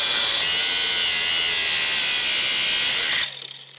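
Cordless angle grinder cutting through a seized, rusted bolt on a drum-brake wheel cylinder, with a steady high-pitched whine. It stops about three and a half seconds in and briefly starts again near the end.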